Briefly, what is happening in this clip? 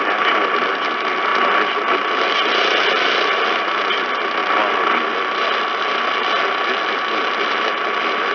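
Crackly static and noise from a weak AM broadcast station at 1110 kHz coming through a portable radio's speaker.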